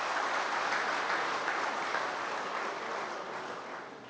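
Audience applauding steadily, the clapping easing off toward the end.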